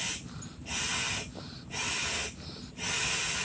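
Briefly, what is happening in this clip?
Air pump inflating a rubber boat.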